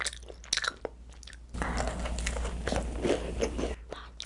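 Close-miked eating of a thick-filled macaron (ttungcaron). Sharp crunches of the shell come first. From about two seconds in there is a louder, denser stretch of chewing that eases off near the end.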